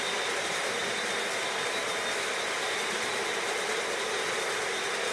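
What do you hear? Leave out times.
Several O gauge three-rail model trains running together on the layout: a steady, unbroken rolling rumble of metal wheels on the track.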